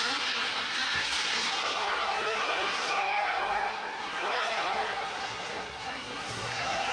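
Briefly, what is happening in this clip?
Ice rink game sound: indistinct spectators' and players' voices and calls.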